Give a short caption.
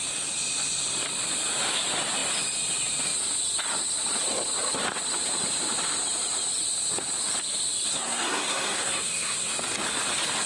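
Insects droning loudly and steadily at a high pitch, the drone shifting in pitch a few times.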